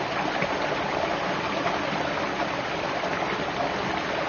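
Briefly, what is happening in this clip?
Small rocky stream running down between boulders: a steady trickling flow of water.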